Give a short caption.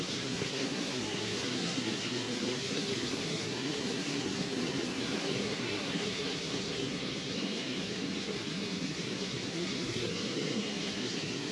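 Steady noise of ocean surf breaking on the shore, an even rushing sound with no break.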